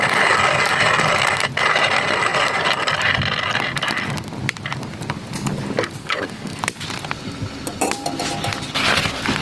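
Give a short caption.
Kalita hand-cranked coffee mill grinding coffee beans: a steady, gritty crunching from the burr with a few brief breaks.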